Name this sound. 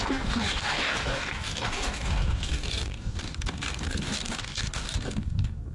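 water splash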